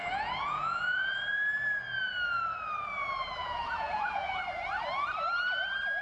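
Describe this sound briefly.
Emergency vehicle sirens on an alarm run, in several cut-together takes. First a dense mix of siren tones.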